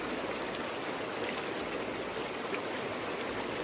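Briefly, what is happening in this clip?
Fast-flowing river rushing over rocks: a steady, even rush of water.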